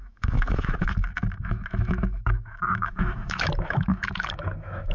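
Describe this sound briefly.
Low rumble of wind and water around a kayak with scattered small knocks.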